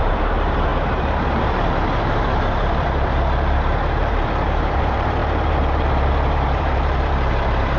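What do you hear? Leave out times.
A semi truck's diesel engine running as the truck drives.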